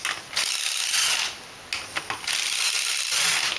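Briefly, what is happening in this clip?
Cordless power driver running in repeated short bursts as it backs out the case bolts of an MTD Vari-drive riding-mower transaxle, with small sharp clicks between the bursts.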